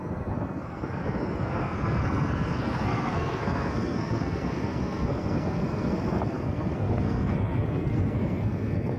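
Bajaj Pulsar 150 motorcycle cruising at a steady 49 km/h: wind rushing over the microphone, mixed with the running single-cylinder engine and road noise.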